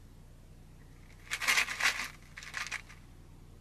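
A plastic cold cup being grabbed and shaken by a baby's hands, its plastic and the leftover ice inside rattling and crinkling: two bursts about halfway through, the first longer than the second.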